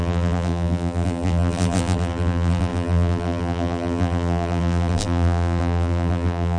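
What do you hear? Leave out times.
Scania R560's 15.6-litre V8 diesel engine pulling under load at low revs, around 1,000 to 1,200 rpm, with a steady low drone. A few short clicks sound over it.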